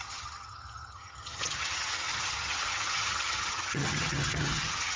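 Sugar syrup bubbling in a pan, sizzling much louder from about one and a half seconds in as boiled rice is tipped into it. A few thumps come later, about four seconds in and near the end, as the rice is emptied from its bowl.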